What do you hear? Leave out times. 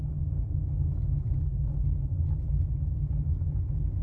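Steady low rumble of a car driving, heard from inside the cabin.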